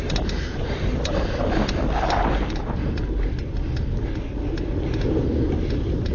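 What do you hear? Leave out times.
Wind rumbling over the on-board camera microphone while a cyclocross bike rides fast over dirt, its tyres and frame giving a constant rattle of small clicks and knocks.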